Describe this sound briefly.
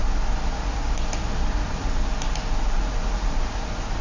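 Computer mouse button clicking: a few single clicks and quick double clicks, over a steady low hum.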